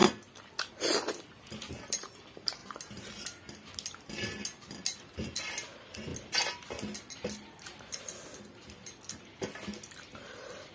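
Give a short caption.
Eating by hand: wet chewing and mouth smacks in irregular short clicks, with fingers wiping rice and gravy off a metal plate.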